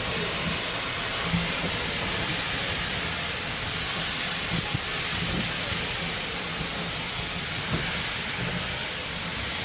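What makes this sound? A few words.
steam locomotive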